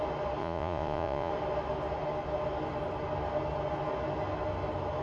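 Steady rush of falling water from Niagara Falls: an even, unbroken noise that holds at one level throughout, heaviest in the low and middle range.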